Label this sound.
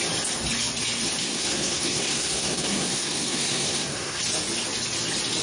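kitchen faucet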